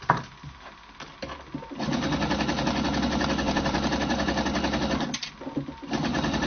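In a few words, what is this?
sewing machine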